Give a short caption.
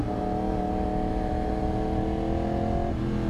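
2022 Yamaha R1's crossplane inline-four running through an SC-Project exhaust under way.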